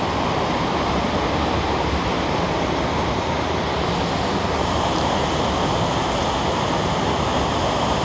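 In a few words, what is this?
wind noise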